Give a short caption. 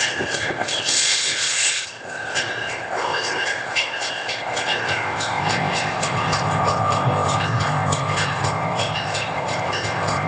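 EMD GP10 diesel switcher locomotive, with a 16-cylinder EMD 567 engine, starting a train of boxcars.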